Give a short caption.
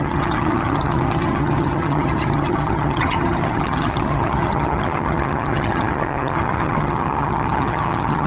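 Small pump-driven tabletop water fountain.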